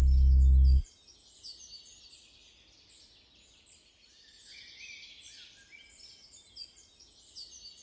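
A loud, low, buzzy soundtrack drone swells slightly and cuts off abruptly about half a second in. Faint birds chirp through the rest.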